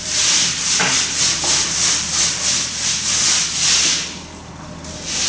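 Small paint roller being rolled up and down a wall, laying on white paint in repeated strokes at about two or three a second, with a short pause about a second before the end.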